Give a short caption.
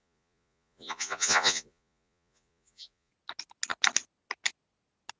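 Computer keyboard being typed on.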